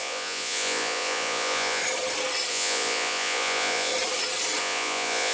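Electric belt grinder's abrasive belt grinding the steel blade of a hand-forged Korean nadae, a steady harsh rasp over the machine's even hum. The rasp eases slightly a couple of times as the blade is shifted on the belt.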